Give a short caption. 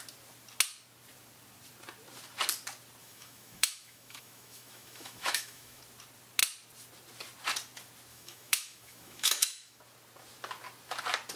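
Repeated dry-fire draw strokes with an unloaded pistol.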